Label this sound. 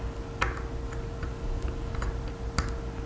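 implant driver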